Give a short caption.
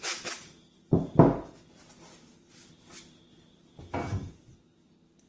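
A Disston handsaw's wooden handle and steel blade rubbing and scraping as the handle is worked off.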